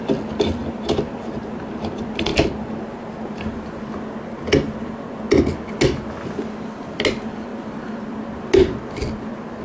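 Plastic parts of a 3D printer's hot-end cover and fan shroud clicking and tapping as they are handled and fitted back onto the print head: about ten scattered sharp clicks, the loudest about eight seconds in.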